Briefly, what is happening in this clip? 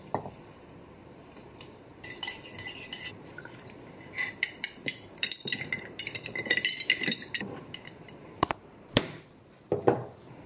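Glass, ice and a metal spoon clinking in a glass mason jar as iced coffee is poured and mixed.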